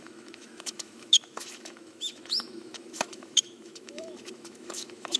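Tennis ball hit by rackets and bouncing during a rally, starting with a serve: sharp pops a second or two apart, the loudest about one and a half seconds in. Short high chirps come between the hits over a steady low hum.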